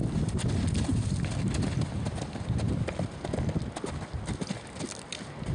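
Hoofbeats of an Irish Draught cross Thoroughbred horse landing over a cross-country log fence and cantering on over grass, growing fainter as the horse moves away.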